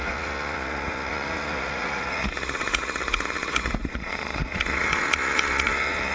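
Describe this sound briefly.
Motorized bicycle's 60/80cc two-stroke engine running.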